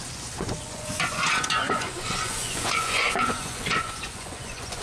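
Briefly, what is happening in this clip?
Metal tongs and a ladle scraping and clinking against a large steel wok as braised pork legs are lifted out onto a metal tray, over a low sizzle from the pan.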